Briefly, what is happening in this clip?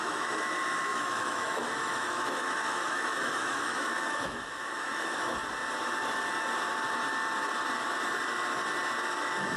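Robot vacuum cleaner running on a tile floor: a steady whir from its suction fan and brush motors, with a few brief clicks.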